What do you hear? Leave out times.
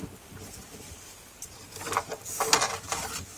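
Sewer inspection camera's push cable being fed into the drain line.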